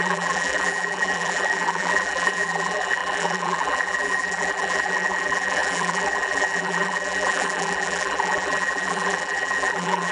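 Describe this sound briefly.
A 24-inch Värnamo metal shaper running as it takes a cut: a steady mechanical whine with one strong high tone, and a low pulse that repeats regularly with the working strokes of the ram.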